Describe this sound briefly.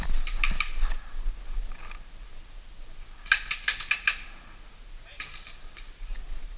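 Paintball markers firing in quick strings of sharp pops.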